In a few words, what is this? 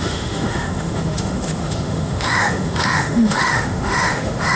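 bird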